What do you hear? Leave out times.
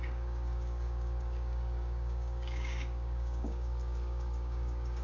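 Steady low hum.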